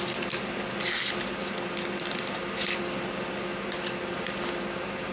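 Sharp microwave oven running with a steady low hum while heating water, under small clicks and handling noises of wires and connectors being worked by hand, with two short rustles, the loudest about a second in and another near three seconds.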